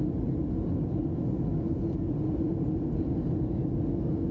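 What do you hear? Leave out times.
Steady, deep drone of a Boeing 737's engines and rushing air as heard inside the cabin in flight, even and unchanging.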